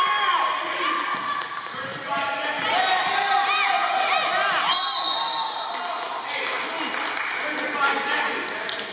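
A basketball being dribbled and bounced on a gym's wooden court during a youth game, amid children's and spectators' voices and calls.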